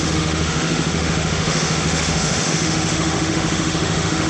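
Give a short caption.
A steady low mechanical hum, like an engine idling, over a constant even noise.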